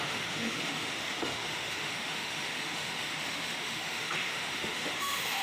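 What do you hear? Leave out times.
Sawmill band saw running and ripping a Merbau hardwood board lengthwise: a steady rasping hiss of the blade in the wood over a steady machine tone. The sound shifts a few times as the board feeds through.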